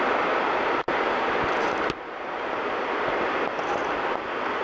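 Steady noise of a steam locomotive running by, with no clear exhaust beat. The sound drops out briefly about a second in and changes abruptly at about two seconds, where the video is cut.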